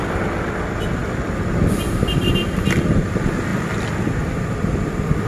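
Hino 500 truck's diesel engine running as the truck rolls slowly along, with road noise and a short high hiss about halfway through.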